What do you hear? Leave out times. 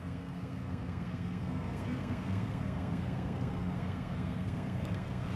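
Motor vehicle engines running steadily.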